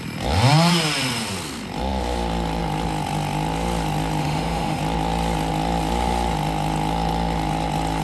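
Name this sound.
chainsaw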